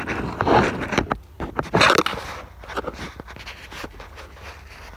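Rubbing and scraping handling noise from the recording phone being moved about, with scattered sharp clicks, loudest in the first couple of seconds and then fading to a few light clicks over a low steady hum.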